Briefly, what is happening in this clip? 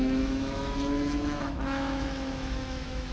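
A vehicle engine revving hard out on the lot.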